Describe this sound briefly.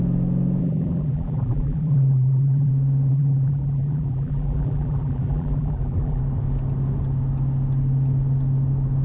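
Car engine and road noise heard inside the cabin while driving.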